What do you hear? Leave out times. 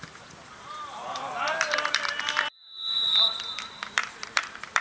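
Footballers shouting to one another on an outdoor pitch.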